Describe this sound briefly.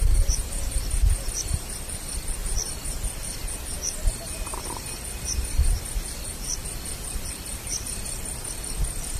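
Insects chirping at dusk: a steady, fast, high-pitched trill.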